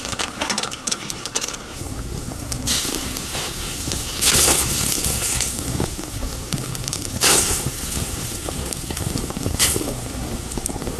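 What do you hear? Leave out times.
Wood campfire burning with scattered sharp crackles and pops over a soft hiss.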